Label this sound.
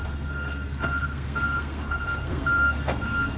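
reversing alarm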